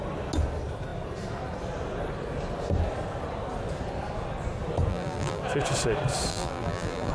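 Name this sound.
darts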